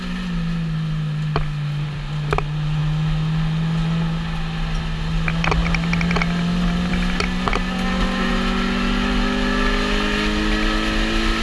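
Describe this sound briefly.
A Honda Civic track car's engine heard from inside the cabin at lapping pace, its pitch climbing and dropping with throttle and gear changes.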